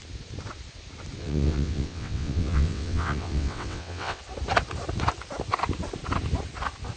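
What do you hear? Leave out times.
Horse trotting on a packed dirt track.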